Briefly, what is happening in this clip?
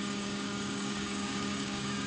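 CNC router's water-cooled spindle milling aluminium sheet.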